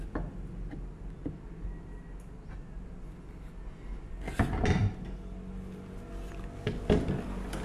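Scattered knocks and clinks of bar clamps and tools being handled on a wooden workbench, the loudest a brief clatter about four seconds in, over a steady low hum.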